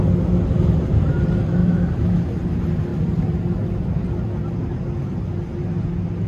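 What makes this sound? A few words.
motorboat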